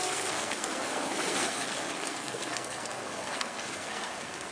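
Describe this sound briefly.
Water washing and lapping at the harbour's edge.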